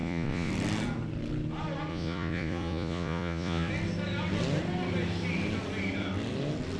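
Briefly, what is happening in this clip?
Several stripped street-sedan race cars running hard at once, their engines overlapping, with the pitch rising and falling as they accelerate and lift through the corners.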